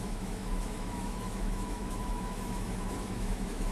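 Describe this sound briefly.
Automatic dough divider and belt conveyor running: a steady mechanical hum with a constant high whine and a few faint clicks.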